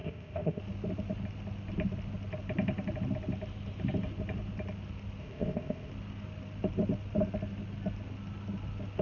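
Soldering iron reflowing joints on a laptop power adapter's circuit board: small irregular clicks, scrapes and crackles of the tip and solder on the board, over a steady low electrical hum.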